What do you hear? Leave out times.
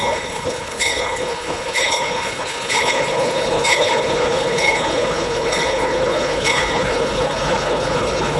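GE 44-ton diesel switcher locomotive running close by as it moves past.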